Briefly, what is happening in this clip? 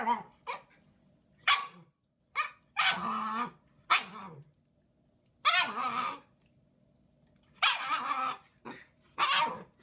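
Shiba Inu puppy barking and yipping in a run of about a dozen separate outbursts, some short and some drawn out, with pauses between them.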